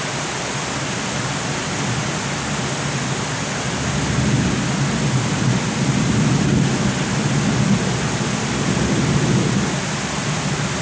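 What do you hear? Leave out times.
Heavy rain falling with a steady hiss, with low rolls of thunder rumbling several times.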